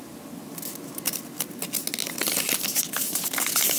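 Folded paper leaflet being handled and unfolded, crinkling in quick crackles that start about one and a half seconds in.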